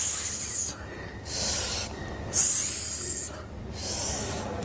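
A man breathing hard through the mouth during kneeling rope cable crunches: two loud exhalations, about two and a half seconds apart, as he crunches down and squeezes his abs, with softer inhalations between as he comes back up.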